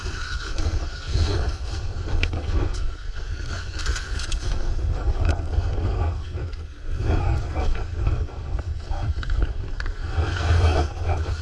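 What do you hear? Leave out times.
Skis sliding and carving over snow: a rough scraping hiss that swells and fades over and over, under a steady low rumble of wind buffeting the GoPro's microphone.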